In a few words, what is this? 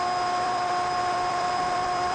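RC airplane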